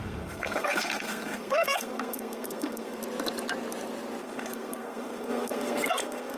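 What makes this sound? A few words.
metal parts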